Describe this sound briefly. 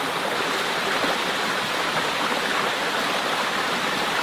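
Flowing river water rushing steadily, an even sound with no breaks.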